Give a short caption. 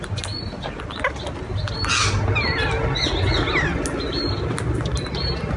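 Rose-ringed parakeets feeding on seeds, their beaks cracking and crunching with many scattered sharp clicks.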